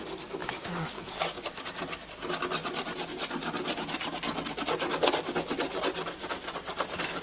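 A small knife blade scraping back and forth over the surface of a dark painted board in many quick rasping strokes.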